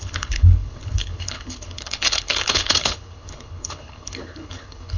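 Small plastic bag of baking soda crinkling and rustling as it is shaken out over a bowl of dough ingredients, a dense run of crackles about two to three seconds in. Two dull low thumps about a second in.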